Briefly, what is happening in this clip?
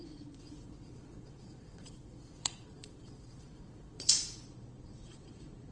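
Microtech L.U.D.T. folding knife clicking as its blade is worked.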